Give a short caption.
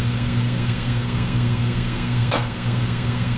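Magic Chef 20-pound washer running in its rinse cycle: a steady motor hum.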